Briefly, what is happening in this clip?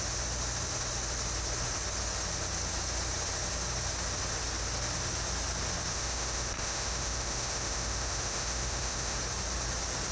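Steady hiss with a low hum underneath, like a fan or air conditioner running, unchanging throughout.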